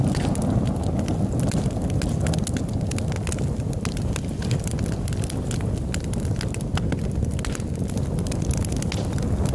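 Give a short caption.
Wood campfire burning: many scattered sharp crackles and pops from the logs, a few of them louder, over a steady low rush.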